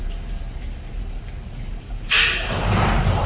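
Sandpaper rubbed by hand on a painted metal engine badge. It is faint at first, then comes a sudden rush of rubbing noise about two seconds in, which eases and carries on more softly.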